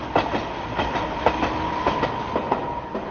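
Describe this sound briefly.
Tosaden streetcar passing below on street-running track, its wheels clacking over rail joints.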